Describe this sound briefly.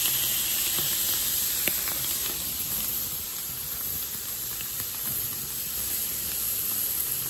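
Chicken breast halves sizzling on a hot charcoal grill grate: a steady hiss.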